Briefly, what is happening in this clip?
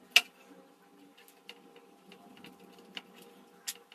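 Light metallic clicks and knocks of a finned aluminium heatsink being handled and shifted inside an amplifier chassis.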